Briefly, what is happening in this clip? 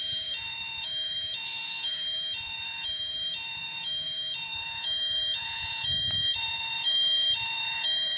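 Piezo buzzer driven by an Arduino Uno, sounding a two-tone burglar-alarm pattern.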